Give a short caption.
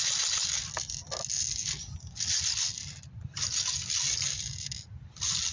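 Steel BBs rattling as they are poured into the BB reservoir of a Crosman M4-177 air rifle.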